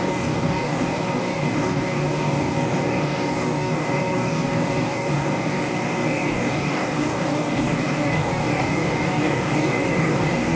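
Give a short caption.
Steady hum and water noise of a reef aquarium's circulation pumps and flowing water, with a few constant whining tones.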